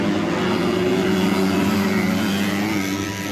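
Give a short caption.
Several underbone race motorcycle engines revving hard and easing off as the bikes come down a jump and pass close by, their pitch rising and falling with the throttle.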